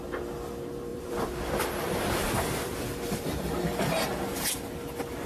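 A steady hum with two faint tones. Over it come a few light knocks and cloth rustling as a metal roasting pan on the oven rack is taken hold of with a towel, the clearest about three and a half and four and a half seconds in.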